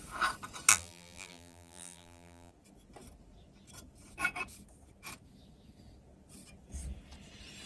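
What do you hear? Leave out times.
Steel locomotive frame parts handled and fitted together by hand, making small metallic clinks and rubs.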